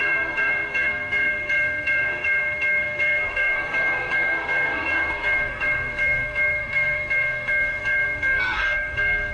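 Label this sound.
crossing bell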